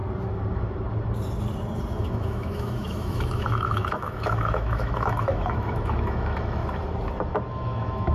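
Milk pouring from a carton into a drinking glass, with a few small clicks from the carton's screw cap being opened first.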